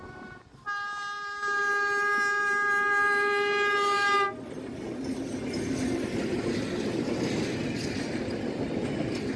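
Diesel locomotive horn: a brief faint toot, then one long blast lasting about three and a half seconds that cuts off abruptly. Then the train's diesel locomotives pass close by, their engines and wheels on the rails making a loud, steady rumble.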